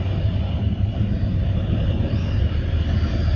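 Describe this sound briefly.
Steady low rumbling noise, strongest at the very bottom of the range and unbroken throughout, with a faint higher hiss above it.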